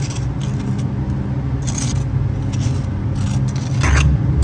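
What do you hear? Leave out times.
Cafe counter work: scattered sharp clicks and taps of utensils and containers being handled over a steady machine hum.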